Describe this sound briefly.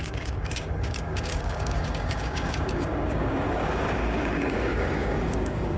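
A cat licking and lapping a puree treat from a metal feeding tray.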